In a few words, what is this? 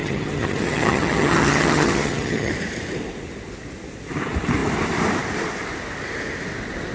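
ocean waves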